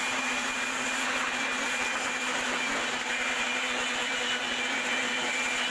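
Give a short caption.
Handheld electric air blower blowing dust out of an open desktop computer case.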